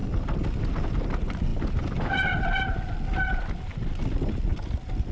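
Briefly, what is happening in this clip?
Mountain bike clattering down a dusty dirt trail at speed, with heavy wind buffeting the camera's microphone.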